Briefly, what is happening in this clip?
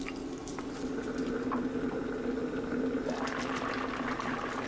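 Red seasoned stew simmering and being stirred in a cast-iron pot on an induction hob, with a steady low hum under it and a knock against the pot.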